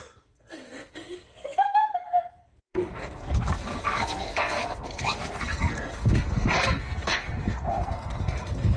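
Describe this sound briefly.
Dog whining and yipping.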